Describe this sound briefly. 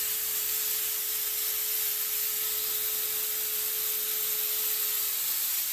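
Wagner PaintREADY Station HVLP paint sprayer running and spraying a fine mist.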